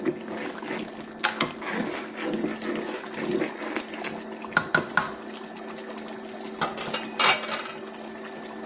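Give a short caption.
A spoon stirs thick, bubbling chicken and liver curry in an aluminium pot, knocking and scraping sharply against the pot several times.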